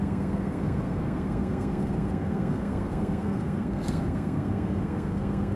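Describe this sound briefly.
Steady roar inside the cabin of an Airbus A380 on landing approach: engine and airflow noise with a constant low hum.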